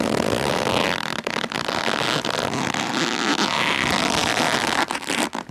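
Rope rubbing and scraping, a rough steady friction noise with small crackles and clicks that drops away near the end.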